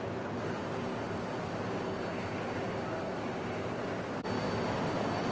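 Steady rushing hum of a Shinkansen train at the platform, with a low drone running under it. About four and a half seconds in it cuts abruptly to slightly louder, similar platform noise with a faint thin high tone.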